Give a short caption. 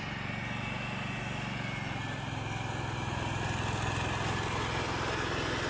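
1969 Ford 140 garden tractor's engine running steadily under load with its mower deck engaged, the blades mulching dry leaves.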